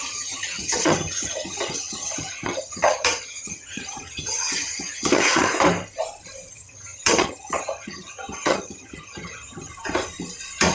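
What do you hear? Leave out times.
Vegetables frying in oil and ghee with a steady sizzle.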